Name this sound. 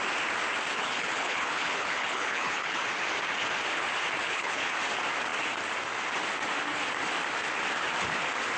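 applause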